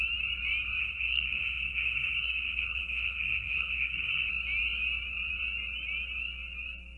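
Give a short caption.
Spring peepers calling.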